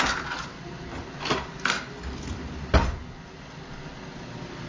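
Rummaging in a kitchen drawer for tongs: a few clatters and knocks of utensils, with a sharper knock about three seconds in.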